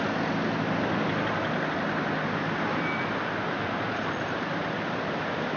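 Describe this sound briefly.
Steady wash of street traffic mixed with the splashing of a large fountain's water jets, heard on an old home-video recording.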